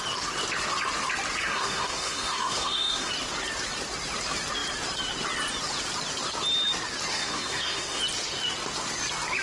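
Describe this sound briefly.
Forest ambience: several birds calling over a steady background hiss.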